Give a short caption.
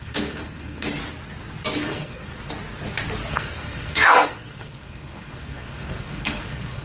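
Metal spatula and ladle scraping and knocking against an aluminium wok as a pot of vegetables and pork is stirred.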